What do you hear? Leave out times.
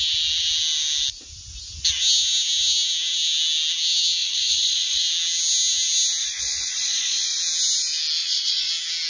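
Minmin cicada screaming while held in the hand.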